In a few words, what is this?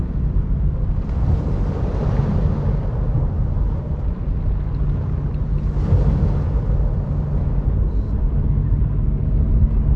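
ocean waves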